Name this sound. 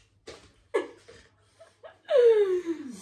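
door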